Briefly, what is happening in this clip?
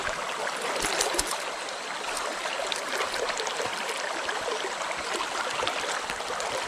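Steady rush of stream water.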